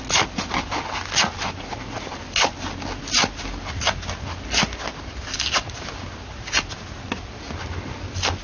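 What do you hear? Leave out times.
The soft side of a dry sponge being torn apart by hand.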